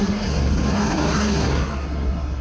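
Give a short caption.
A motor vehicle's engine passing close by.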